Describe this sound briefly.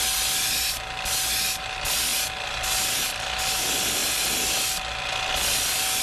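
Iwata Eclipse airbrush hissing as it sprays paint onto a lure.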